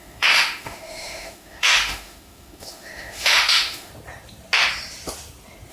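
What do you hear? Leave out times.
Wooden kendama ball clacking onto the cups as it is tossed and caught.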